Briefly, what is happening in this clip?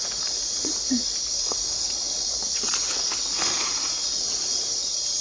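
Dense, steady chorus of nocturnal rainforest insects, many shrill high-pitched calls overlapping into one continuous wall of sound, with a few faint ticks and rustles underneath.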